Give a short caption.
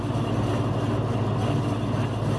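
Northwest 80-D crane's engine running steadily.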